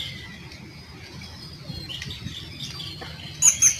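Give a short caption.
Small birds chirping and calling in the trees.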